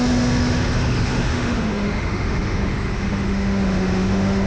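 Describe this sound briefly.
Electric motor and propeller of a Multiplex FunCub RC plane, heard close up from a camera on the plane.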